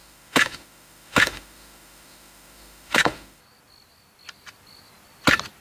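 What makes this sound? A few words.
air pistol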